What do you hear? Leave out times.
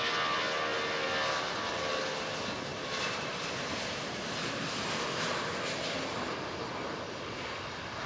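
Widebody jet airliner taking off at full thrust.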